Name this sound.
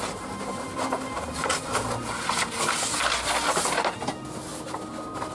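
paper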